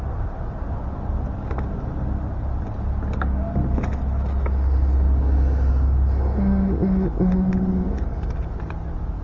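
A few light clicks and rustles of paper cards and plastic packaging being handled, over a steady low rumble that swells in the middle.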